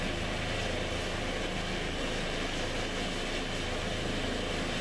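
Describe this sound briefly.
Eurocopter EC135 T2i rescue helicopter running steadily on the ground before lift-off: its twin turbine engines, main rotor and shrouded fenestron tail rotor give an even, unbroken loud drone.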